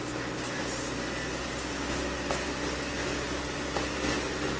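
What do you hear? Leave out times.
Car driving through deep floodwater, heard from inside the cabin: a steady rush of water spraying against the windscreen and bodywork over a low engine hum, with a few sharp splash ticks.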